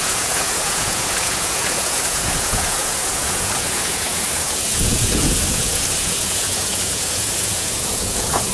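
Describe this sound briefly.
Hail and rain pelting down in a steady hiss that gradually eases, with a couple of short low rumbles.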